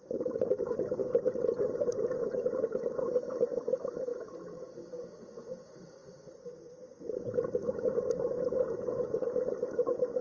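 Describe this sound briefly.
A scuba diver breathing through a regulator underwater.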